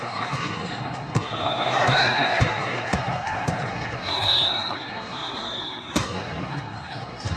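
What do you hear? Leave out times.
Indoor volleyball game in an echoing gym: players' indistinct voices and calls, with the ball bouncing and being struck now and then.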